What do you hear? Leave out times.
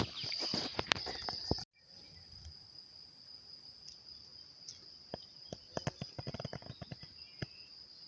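Meadow insects chirring: a steady high-pitched buzz.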